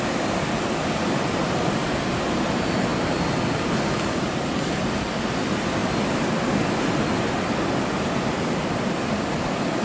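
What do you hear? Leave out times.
Rough sea and breaking surf with wind on the microphone: a steady, full rush of water noise.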